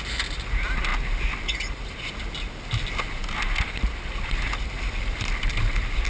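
Wind on the microphone and water along the hull of a Hunter 18 sailboat changing tack, with scattered light clicks and knocks.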